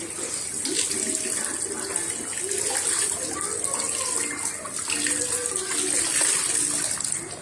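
Water trickling and splashing into a tub as wet trousers are twisted and wrung out by hand.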